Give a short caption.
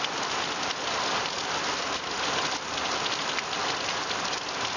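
Heavy rain falling steadily on trees and a grass lawn: a dense, even patter of drops that keeps on without let-up.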